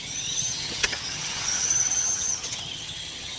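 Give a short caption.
Radio-controlled rally cars racing on asphalt.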